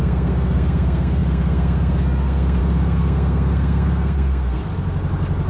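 Dune buggy's engine running while driving, heard from on board. About four and a half seconds in, the engine note drops lower and turns to an even pulsing beat.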